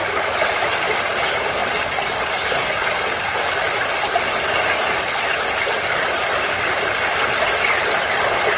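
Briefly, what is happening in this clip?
Shallow, muddy river water flowing steadily, an even rush with no splashes, with a constant thin high whine over it.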